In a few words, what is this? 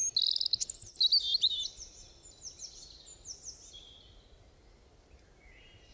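bird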